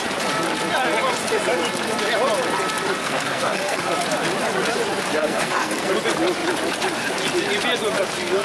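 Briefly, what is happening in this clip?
Footsteps of a large crowd of runners on a wet asphalt road, with indistinct voices of runners and spectators.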